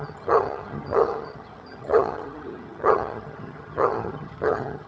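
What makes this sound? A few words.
dog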